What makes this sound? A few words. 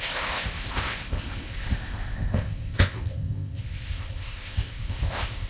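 button click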